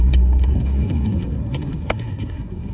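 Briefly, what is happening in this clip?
Rusty bolts of a BMW M57 diesel's crankshaft pulley (vibration damper) being unscrewed by hand with a socket: scattered small metallic clicks and clinks, over a low, uneven rumble.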